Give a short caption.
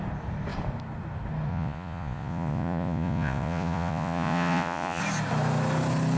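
Rally car engine revving hard through a tyre chicane, getting louder as it approaches and passes close by, its pitch repeatedly climbing under acceleration and dropping at gear changes.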